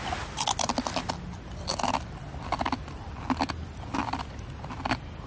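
A person biting into a crunchy biscuit and chewing it. A quick run of crunches comes about half a second in, then single crunching chews follow at a steady pace, five more in all.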